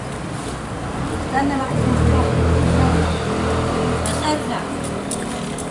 HaTsalvanim St, Acre, Israel - Street, Acre